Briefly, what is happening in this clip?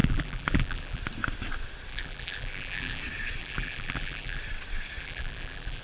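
Wind buffeting the microphone, with knocks and clicks from handling a spinning rod and reel, over running river water.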